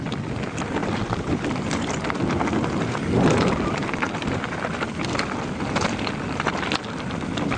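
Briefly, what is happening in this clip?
Mountain bike descending a rocky track at speed: tyres rumbling and crunching over loose stones, with frequent rattles and knocks from the bike, under heavy wind buffeting on the microphone.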